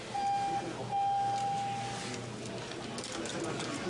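Schindler 500A elevator chime sounding two notes at the same pitch: a short one, then a longer one about a second in that slowly fades.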